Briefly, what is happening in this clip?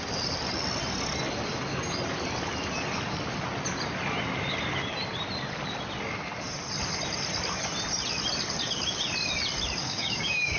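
Outdoor ambience of several birds chirping and whistling.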